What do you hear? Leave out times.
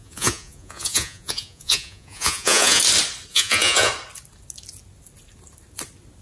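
Hands squeezing and pulling sticky slime out of plastic toy-shaped containers.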